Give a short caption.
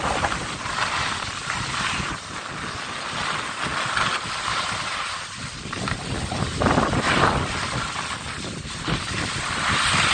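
Skis sliding and scraping over packed, groomed snow through a run of turns.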